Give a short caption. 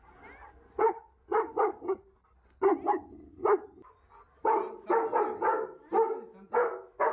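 A Labrador barking in quick runs of short barks.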